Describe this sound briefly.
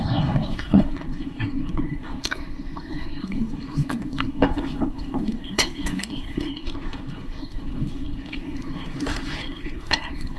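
Glass jars and drinking glasses clinking and knocking on a wooden table, with fruit compote poured from a large glass jar into glasses; about ten sharp clinks scattered throughout.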